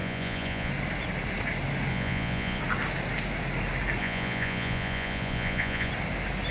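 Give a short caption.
Waterfowl calling: many short, scattered quacking calls from ducks and swans.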